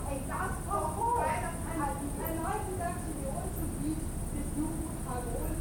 one minute for this corner: Kersnikova ulica